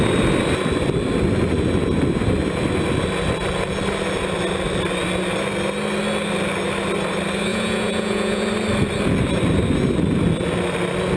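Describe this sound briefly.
The electric motors and propellers of an FPV multirotor drone, heard from its own onboard camera. They make a continuous buzzing rush whose pitch steps up and down several times as the craft flies.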